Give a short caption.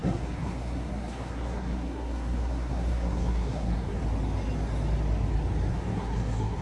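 Street traffic.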